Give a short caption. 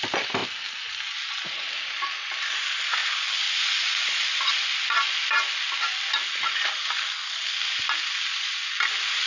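Tempe stir-frying in sweet soy sauce in a black wok: a steady sizzle, with a metal spatula scraping and clinking against the pan.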